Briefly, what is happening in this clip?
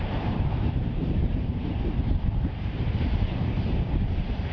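Airbus A380 jet engines running at taxi power, a steady rumble and hiss, mixed with gusty wind buffeting the microphone.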